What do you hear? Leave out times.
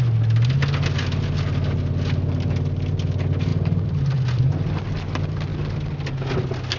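Chevy Silverado pickup's engine and exhaust droning, heard from inside the cab, with the pitch dipping briefly and coming back up several times as the throttle changes. Scattered ticks and patter run over the drone throughout.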